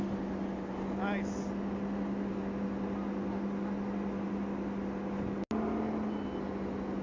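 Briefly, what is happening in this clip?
Ski boat's engine running at a steady pull speed of about 34 mph while towing a slalom water skier, a constant even drone with the rush of water from the hull and wake.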